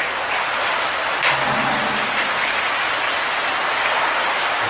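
A hand crumbles paneer and mashes it with boiled potatoes on a plastic plate, under a steady hiss. One sharp tap comes about one and a half seconds in.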